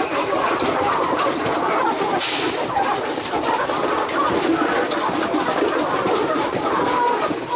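A large flock of farmed chickens calling all at once, a dense, continuous chorus of many short overlapping calls.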